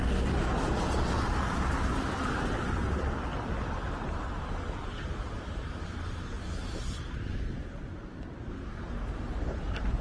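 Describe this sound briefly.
Road traffic on a city street.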